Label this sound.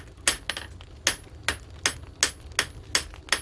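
hammer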